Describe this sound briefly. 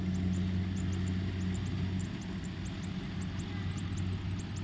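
Kubota M6040SU tractor's four-cylinder diesel engine running steadily under load as it pulls a trailer of rice sacks, a low drone that rises and falls slightly in level.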